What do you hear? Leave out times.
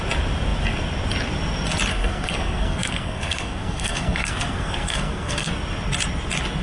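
Night city street ambience: a steady low rumble of traffic with scattered sharp clicks and taps.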